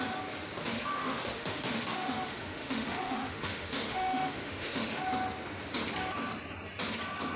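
Automatic chilli-powder sachet packing machine running at high speed: a steady mechanical clatter with regular sharp clicks and a short beep-like tone repeating about once a second.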